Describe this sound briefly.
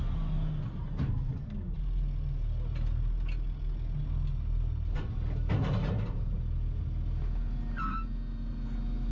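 Vehicle engine running while driving, heard from inside the cabin: a steady low drone with frequent knocks and rattles from the body.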